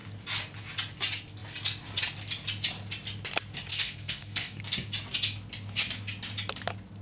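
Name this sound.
puppy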